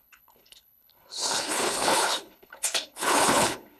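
Udon noodles slurped in two long pulls about a second apart, with a few short wet clicks between them.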